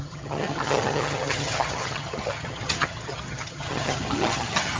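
Elephants wading through deep, liquid mud, their feet sloshing and splashing, with a few sharp clicks over a low steady rumble.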